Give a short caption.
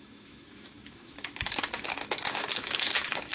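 Foil wrapper of an Upper Deck Series One hockey card pack crinkling as it is handled and torn open.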